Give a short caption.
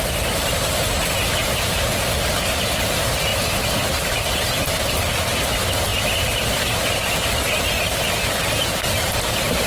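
Steady outdoor background noise: an even hiss over a low rumble, with faint scattered high specks of sound.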